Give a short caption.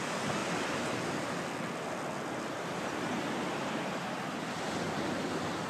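Outdoor ambience.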